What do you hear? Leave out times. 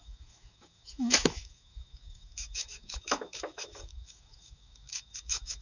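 A kitchen knife scraping kernels off an ear of fresh sweet corn.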